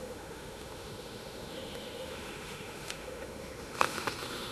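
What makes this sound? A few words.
footsteps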